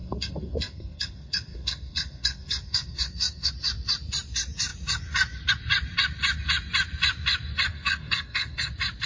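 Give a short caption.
Recorded guineafowl calls played from a phone as a hunting lure.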